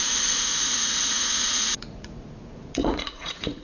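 DeWalt 20V cordless drill running at a steady speed with its bit in the rim of a black plastic speaker tube, stopping abruptly about two seconds in. A few light knocks of parts being handled on the bench follow, the loudest about a second later.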